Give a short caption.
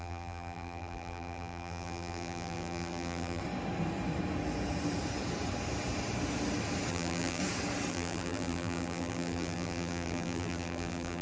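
JR West 500-series Hello Kitty Shinkansen train pulling in along a station platform.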